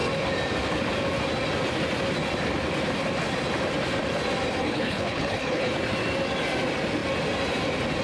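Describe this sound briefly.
A long freight train of tank cars, covered hoppers and boxcars rolling past at a steady speed: continuous wheel-on-rail noise with a steady tone running through it.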